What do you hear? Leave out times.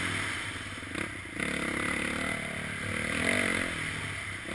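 Dirt bike engine running hard as the bike is ridden over a dirt trail, its pitch rising and falling with the throttle, heard from a helmet-mounted camera.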